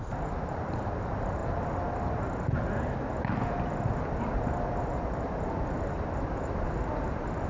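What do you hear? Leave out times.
Football being kicked on an artificial-turf pitch: a few dull thuds of the ball being struck.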